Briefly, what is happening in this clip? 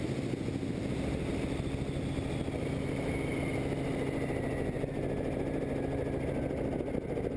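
A helicopter's engine and rotor running steadily in flight, giving a constant low hum.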